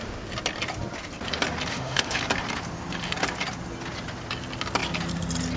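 Coins clinking as they are fed one after another into a drink vending machine's coin slot: a scatter of short, sharp metallic clicks. A low, steady hum runs underneath.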